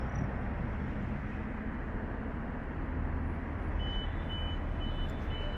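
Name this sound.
crossing signal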